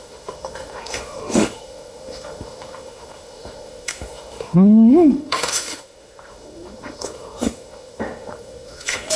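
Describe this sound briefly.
Chewing with lip smacks, and a spoon and fingers clinking and tapping on a steel plate, over a faint steady hum.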